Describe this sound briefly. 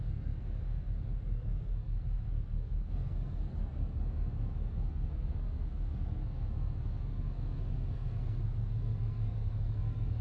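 Steady low rumble of a cruise ship's machinery, pulsing rapidly.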